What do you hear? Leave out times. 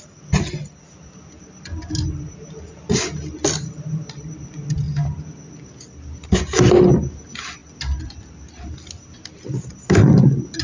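Glass Appy Fizz bottles clinking and knocking against one another in scattered knocks.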